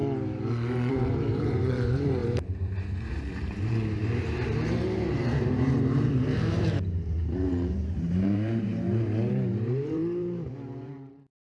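Side-by-side off-road buggy engines revving up and down as they race on a dirt track, the pitch rising and falling with each throttle change. The sound cuts off near the end.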